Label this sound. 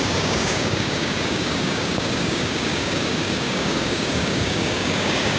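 rain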